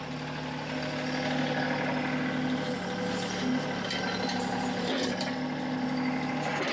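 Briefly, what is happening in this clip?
TYM T264 compact tractor's diesel engine idling steadily.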